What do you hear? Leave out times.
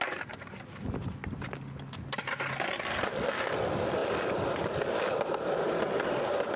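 Skateboard wheels rolling over rough concrete.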